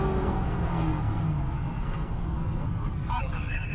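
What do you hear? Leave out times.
Pickup truck V8 engine pulling at full throttle in a roll race, heard from inside the cab.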